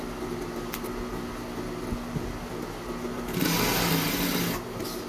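Juki industrial sewing machine running with a steady motor hum, then stitching louder and rattlier for about a second around three and a half seconds in as it sews the edge of a fabric strip.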